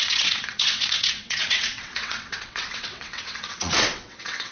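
Aerosol spray-paint can being shaken, its mixing ball rattling in quick runs of clicks. A single louder thump about four seconds in.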